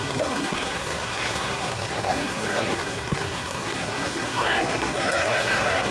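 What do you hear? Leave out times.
Players and spectators shouting at an outdoor soccer game over a steady hiss of open-air noise.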